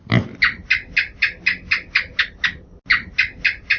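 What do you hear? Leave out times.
A series of animal sounds.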